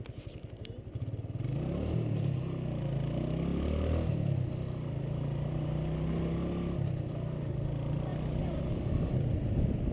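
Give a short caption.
Motorcycle engine idling with a fast low pulse.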